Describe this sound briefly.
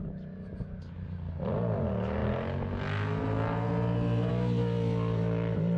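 Motorcycle engine running low and steady.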